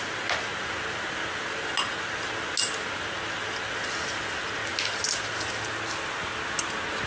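A few sharp clinks of a spoon and a small bowl against a stainless steel mixing bowl as sliced bananas and chopped peanuts are mixed, over a steady low hiss.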